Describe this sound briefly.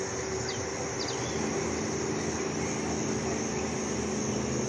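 Steady rush of air over the microphone during a paraglider flight.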